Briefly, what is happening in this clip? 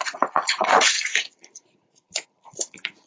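Sheets of patterned scrapbooking paper rustling and sliding as they are handled and laid down on a cutting mat, in short irregular bursts.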